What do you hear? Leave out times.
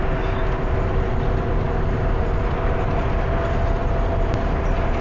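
Intercity bus heard from the driver's cab while driving.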